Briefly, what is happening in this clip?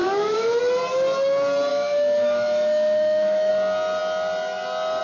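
Backyard outdoor warning sirens, including a Thunderbolt 1000, a Federal Signal 2001-130 and a Model 2T, sounding a wail together as a tornado warning alert.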